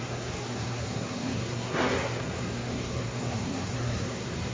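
Steady electric hum and hiss from an overhead bridge crane holding a steel roof section, with one clank about two seconds in.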